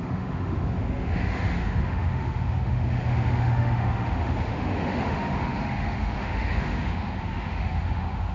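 Low, steady rumble of a distant approaching freight train's diesel locomotives, a six-unit lash-up of GE and EMD units, with wind buffeting the microphone.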